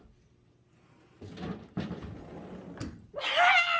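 Soft scuffling thumps on a carpeted floor with a sharp knock, then a loud, high-pitched wavering cry near the end.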